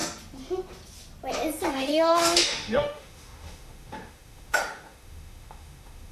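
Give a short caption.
A young child talking in two short stretches.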